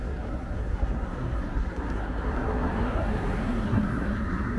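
City street traffic noise, with a motor vehicle passing that swells in loudness around the middle and then eases off.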